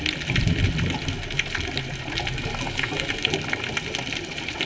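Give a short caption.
Scuba regulator breathing heard underwater.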